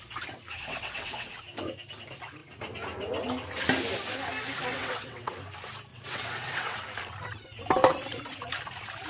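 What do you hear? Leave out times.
Hands squishing and rubbing raw beef chunks in water in a stainless steel bowl: wet squelching and splashing, with a few sharp clicks.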